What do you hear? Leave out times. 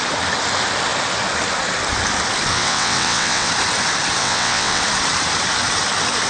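Shallow stream pouring over a low rock ledge in a small cascade: a steady rush of falling water.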